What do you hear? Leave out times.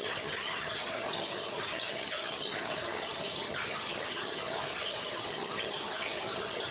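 Small tabletop water fountain trickling and splashing steadily as water spills over stacked terracotta saucers into a shallow pond.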